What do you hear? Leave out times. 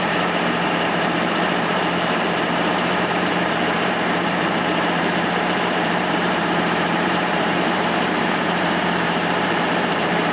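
Tub grinder's 650-plus-horsepower Cummins diesel engine running steadily, idling.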